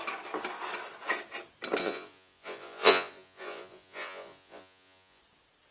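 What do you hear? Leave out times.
Teaspoon and china cup clinking and scraping against each other and the sink.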